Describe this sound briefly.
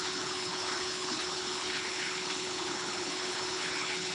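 Bagless canister vacuum cleaner running steadily, its motor holding one constant tone over a wide rush of air noise.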